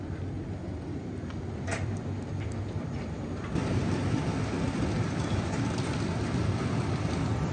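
Potato handling line running: a reception hopper and belt conveyors carrying freshly dug potatoes up an elevator into the store, a steady mechanical rumble with a low hum. A short knock about one and a half seconds in, and the rumble gets louder from about three and a half seconds in.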